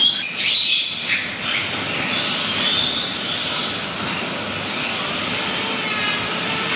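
Newborn piglet squealing in short bursts about half a second in while held up by its hind legs, over the steady loud noise of farrowing-barn exhaust fans. Near the end a faint steady hum sets in as an electric tooth grinder is brought to the piglet's mouth.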